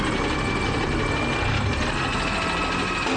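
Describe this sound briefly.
CNG engine of a Peterbilt 320 garbage truck rising in pitch as it pulls up.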